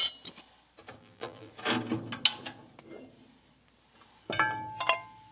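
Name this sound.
power wrench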